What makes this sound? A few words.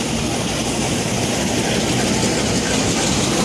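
diesel locomotive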